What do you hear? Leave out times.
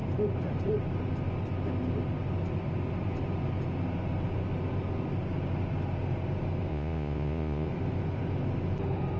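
Tractor engine running steadily under load while pulling a cultivator, heard from inside the cab.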